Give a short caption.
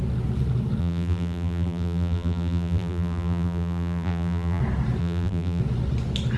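A steady low rumbling hum, even throughout, with a couple of faint ticks over it.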